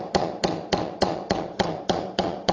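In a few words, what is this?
hammer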